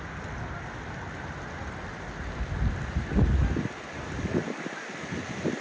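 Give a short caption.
Canada geese honking on and off over a steady rush of wind on the microphone and moving water.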